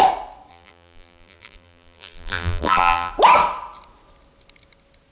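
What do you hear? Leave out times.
Boston Terrier barking at a flashlight spot it is chasing.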